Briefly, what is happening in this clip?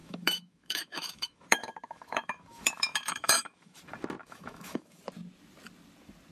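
A metal ladle and dishes clinking and knocking as stewed meat is scooped from a metal pot into bowls.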